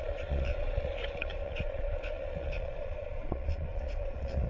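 Underwater sound picked up by a camera in a waterproof housing: a steady low rumble under a constant hum, with scattered sharp clicks throughout.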